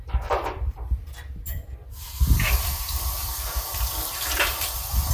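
A few light knocks of plastic fountain parts being handled, then a kitchen tap running into a stainless-steel sink as a steady hiss for about three and a half seconds, cut off just before the end.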